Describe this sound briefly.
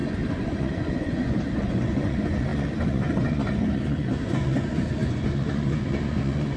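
Empty coal hopper cars of a freight train rolling past: a steady rumble of steel wheels on the rails, laced with rapid clicking and rattling.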